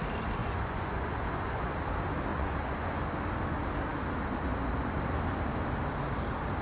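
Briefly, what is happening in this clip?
Steady drone of distant highway traffic on elevated road bridges, a continuous wash with no single vehicle standing out.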